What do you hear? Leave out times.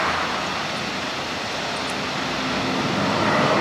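Road traffic.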